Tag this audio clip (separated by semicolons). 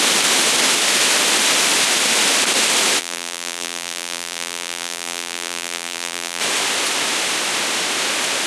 through; wind; aspens; leafy